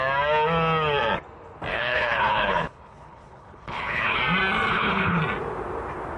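A deer calling: three long, low, drawn-out calls with short pauses between them, the last one the longest and fading away.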